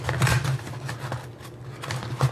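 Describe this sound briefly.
A yellow paper mailer envelope being torn open by hand: paper crinkling and ripping in short, uneven tears.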